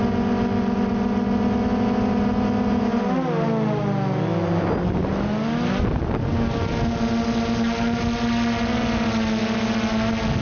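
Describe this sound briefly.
Quadcopter drone's electric motors and propellers whining steadily, heard close from the drone's own camera, with wind noise.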